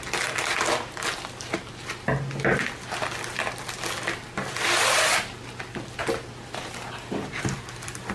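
Scissors snipping open a plastic mailer, then the plastic packaging and a rolled diamond-painting canvas rustling and crinkling as they are handled, with a longer rustle about five seconds in.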